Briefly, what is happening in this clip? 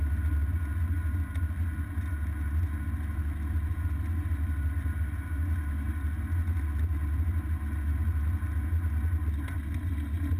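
Golf cart driving along pavement, heard from a camera mounted on the cart: a loud, steady low rumble of wind and road noise.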